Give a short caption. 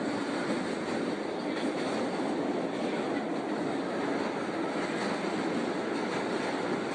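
Vintage R1–R9 'Arnine' subway car running along the line, heard from inside the car: a steady, loud rumble and clatter of wheels on rails that holds evenly throughout.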